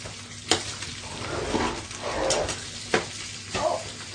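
Metal tongs clicking and tapping on a tabletop grill pan several times, with soft sizzling of food cooking in between.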